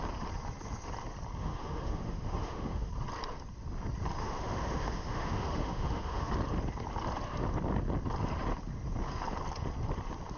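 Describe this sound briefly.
Steady wind noise on the microphone of a fast-moving mountain bike, with the rumble of its tyres over a loose gravel and dirt trail.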